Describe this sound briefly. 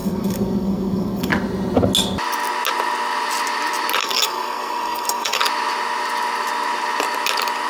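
Sparse light clinks and taps of cutlery against dishes while pesto is spread on toast.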